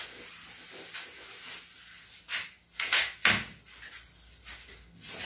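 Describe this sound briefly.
A felt eraser scrubbing dry across a whiteboard.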